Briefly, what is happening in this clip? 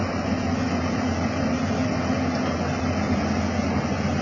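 Tracked excavator's diesel engine running steadily, a constant low drone.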